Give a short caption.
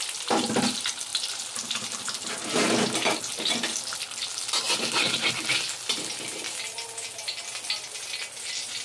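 Hot oil sizzling and crackling around a whole fried fish in a wok.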